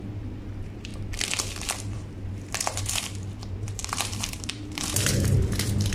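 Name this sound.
pastry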